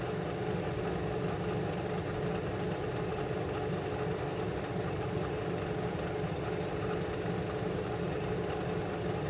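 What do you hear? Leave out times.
Clean-bench blower fan running with a steady, unchanging hum.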